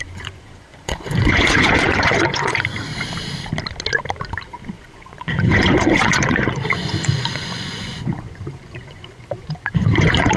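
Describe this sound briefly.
Scuba diver breathing through a regulator underwater.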